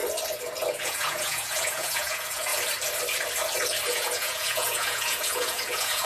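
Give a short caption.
Water running steadily from a single-lever mixer tap into a ceramic washbasin, the basin filling with the plug closed to test the newly fitted siphon for leaks.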